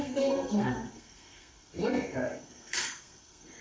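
A woman's soft voice talking to a dog, in the first second and again about two seconds in, with a single sharp click about three seconds in.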